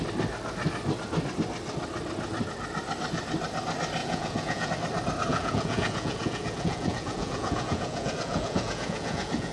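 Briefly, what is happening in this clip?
Indian Railways passenger coach running along the line, heard from beside the coach: a steady rumble and clatter of the wheels on the rails with many short knocks, over rushing air.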